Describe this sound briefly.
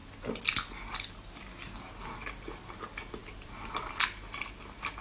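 A person chewing and biting soft, sauce-covered food close to the microphone.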